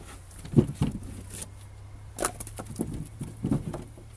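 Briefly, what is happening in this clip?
Split birch firewood being tossed by hand from a trailer onto a woodpile.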